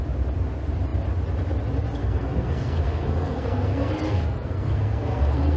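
Dirt super late model race car's V8 engine running on the track, a low rumble that grows louder as the car comes closer. About halfway through, the revs climb.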